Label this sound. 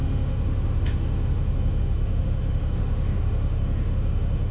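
bus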